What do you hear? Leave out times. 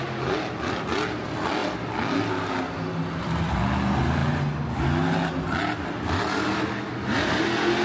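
Monster truck engine revving again and again, its pitch climbing and falling with each burst of throttle as the truck drives and spins.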